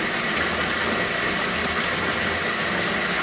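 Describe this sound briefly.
Steady hiss of running water from an aquaponics system.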